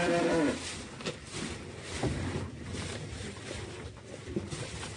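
A bovine lowing, one drawn-out call that falls in pitch and ends under a second in. Then quieter irregular clicks and rustling.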